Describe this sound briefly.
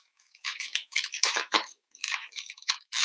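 Latex modelling balloon rubbed and twisted between the fingers, making a string of short, irregular rubbing noises as a small bubble is worked into shape.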